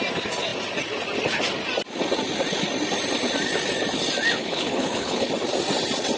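Indian Railways passenger train in motion, heard at the open door of a moving coach: a steady rumble and rattle of wheels on the track. There is a brief drop in the sound about one and a half seconds in.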